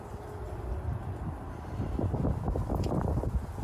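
Wind rumbling on the phone's microphone, with a run of short, irregular rustles and knocks in the second half as the phone is handled.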